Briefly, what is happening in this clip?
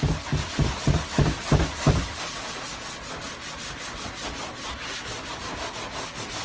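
Scouring side of a sponge scrubbed back and forth over a wet plastic dresser top.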